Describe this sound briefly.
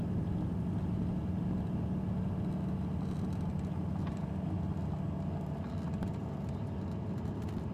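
Caterpillar C13 ACERT diesel of a 2007 MCI D4500CL coach running under way, heard from inside the bus.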